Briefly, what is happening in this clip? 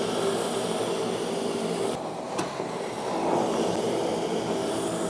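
Two-horsepower inflatable blower running steadily: a constant motor hum with rushing air and a few steady tones.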